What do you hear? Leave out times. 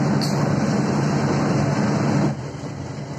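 Coach bus running at speed, heard from inside the cabin: a steady engine hum over road noise.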